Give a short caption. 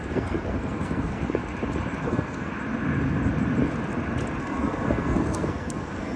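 Uneven low rumble of outdoor background noise at a railway platform, with a few faint ticks.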